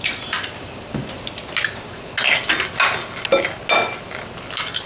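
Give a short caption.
Eggs being cracked and broken open over a bowl of ricotta: a series of about ten sharp taps and cracks of shell, spread out one after another.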